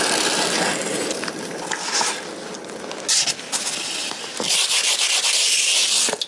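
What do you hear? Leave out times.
Close-up food-preparation sounds: a metal spoon scraping soft cream cheese from a plastic tub, and plastic cling film crinkling and tearing as it is pulled over an avocado-topped salmon roll. These come as irregular short bursts.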